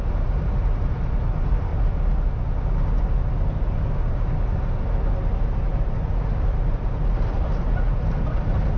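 Steady engine and road drone heard inside the cab of a Kenworth T680 semi truck cruising at highway speed, with a brief laugh at the very start.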